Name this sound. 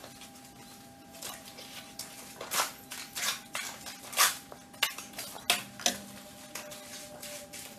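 concrete pouring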